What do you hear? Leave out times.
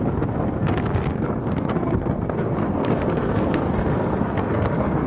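Wind buffeting the microphone and road noise inside a car driving along a city street, a steady rush with rapid flutter.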